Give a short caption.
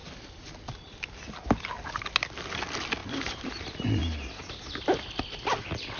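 Backpack zipper pulled in short strokes, with rustling, clicks and knocks as the pack is opened and rummaged through.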